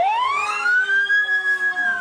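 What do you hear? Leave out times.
Fire apparatus sirens wailing on an emergency run, two sirens overlapping.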